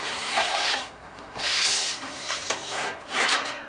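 A large sheet of metal slid out of an upright storage rack, scraping and rubbing against the rack and neighbouring stock in about four uneven bursts.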